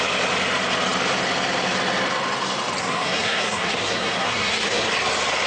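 Scania R580's V8 diesel engine pulling a fully loaded truck, heard from inside the cab as it drives. The engine runs steadily, with a brief drop in its low note about two and a half seconds in.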